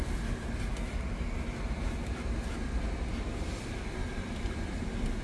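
Steady road and engine noise inside a moving car's cabin: a continuous low rumble with a steady hum.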